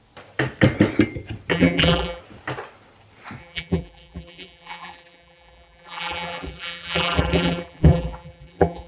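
Metal fork crown being pushed and worked onto the greased stanchion tubes of a Manitou suspension fork: a run of light clicks and knocks, a couple of seconds of scraping rub, then a sharp knock about eight seconds in and another near the end.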